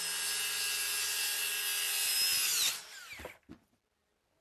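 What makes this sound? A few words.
circular saw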